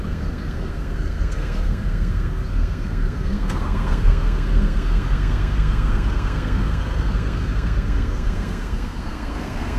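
Vehicle noise: a steady low engine rumble.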